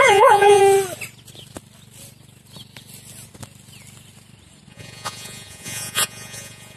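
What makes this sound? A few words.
dog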